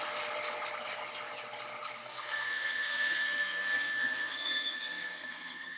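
Bandsaw running and cutting a curved line through an ash board. A steady high whine and hiss join the motor sound about two seconds in, as the blade works through the wood.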